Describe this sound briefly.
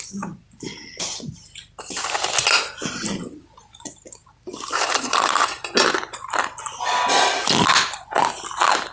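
Close mouth sounds of a person biting and chewing dry chalky white sticks: a long run of sharp, irregular crunches and snaps, thicker in a few clusters.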